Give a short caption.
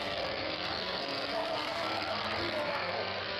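Several autocross cars racing on a dirt circuit, their engines revving up and falling off again and again as they take the corners.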